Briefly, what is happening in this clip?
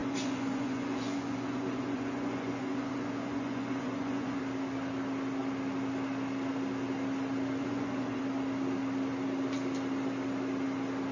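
Steady machine hum in a machine shop, with a few sharp metal clinks as steel tooling is handled at a horizontal boring mill's boring bar.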